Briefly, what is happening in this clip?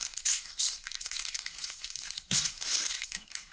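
The foil wrapper of a 2021 Panini Prizm Draft Picks football card pack is torn open and crinkled by hand, making a dense, irregular crackling.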